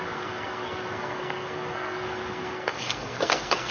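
Steady background hiss with a faint steady hum, and a few soft clicks in the last second.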